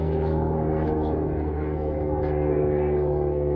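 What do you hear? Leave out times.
A steady engine drone whose pitch falls slowly and evenly throughout.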